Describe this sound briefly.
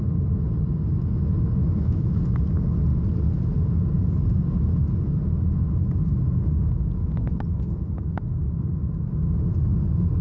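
Steady low rumble inside the cabin of a Boeing 737-700 on approach: its CFM56 engines and the airflow over the airframe heard from a window seat, with a faint steady hum over it.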